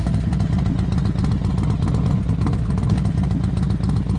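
Motorcycle engine running loud and steady.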